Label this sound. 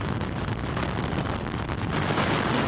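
rain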